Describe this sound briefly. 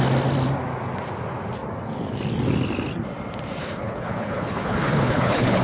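Motor vehicles driving past on the street.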